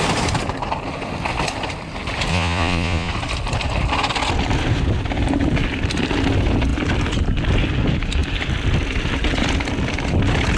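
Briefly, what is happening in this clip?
Mountain bike descending a rough trail: tyres crunching over loose gravel and roots, with constant clattering and knocking from the bike.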